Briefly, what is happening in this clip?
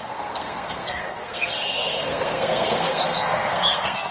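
Outdoor ambience of wild songbirds chirping and calling in short high notes over a steady background rush.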